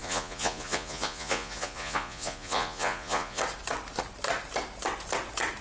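A deck of round oracle cards being shuffled by hand, the cards slapping against each other in a quick, uneven run of crisp clicks, several a second.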